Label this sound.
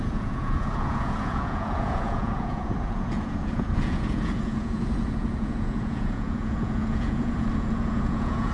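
truck engine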